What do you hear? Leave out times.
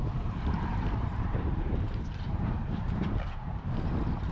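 Wind buffeting the microphone.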